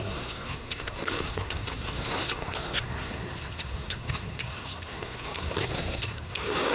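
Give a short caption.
Several people eating noodles and soup from bowls: light clicks of chopsticks and spoons on the bowls.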